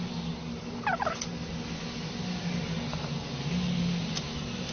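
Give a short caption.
Steady low motor-like hum.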